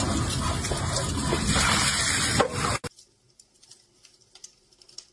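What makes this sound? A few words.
water, fire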